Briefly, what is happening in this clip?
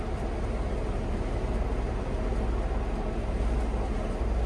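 Scania Citywide city bus cruising at highway speed, heard from the driver's cab: a steady deep drone of engine and tyres on the road, with a few brief clicks.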